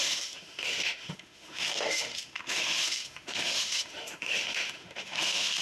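Shredded red cabbage being rubbed and squeezed by hand in a bowl with salt, vinegar and lemon juice, rustling in repeated surges a little under two a second. This is the cabbage being massaged so the salt and vinegar soak in for a quick pickle.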